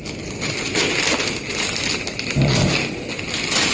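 Clear plastic wrapping crinkling and rustling as hands peel it off a long metal spearhead, in irregular crackles with a few louder bursts.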